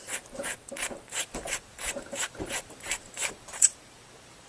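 Threaded metal body sections of a handheld blue laser being screwed together by hand: faint scraping clicks a few times a second, then a brief pause and one sharp click near the end.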